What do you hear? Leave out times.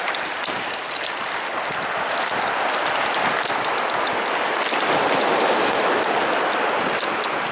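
Sea waves washing against a rocky shore.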